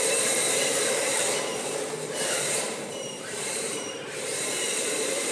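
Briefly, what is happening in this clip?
Radio-controlled drift car sliding around the track, its hard drift tyres scrubbing across the smooth floor in a continuous noisy hiss that swells and fades as the car passes.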